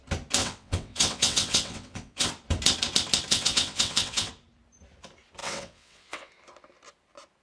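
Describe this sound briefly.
Princess 300 portable manual typewriter. A few scattered clicks come as the paper is fed in.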